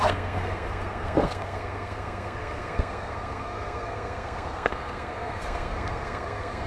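Kawasaki ZX25R's 250 cc inline-four engine idling steadily while the bike stands still, a continuous low hum with a faint steady whine above it.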